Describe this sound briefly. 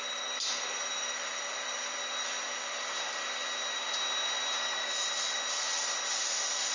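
Rotopack Futura automatic tray sealer running with a steady machine hum and whine.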